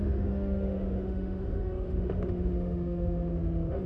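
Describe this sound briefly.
BMW S1000R inline-four with an Akrapovic full exhaust under way, its engine note falling off and climbing again several times as the throttle closes and opens through bends.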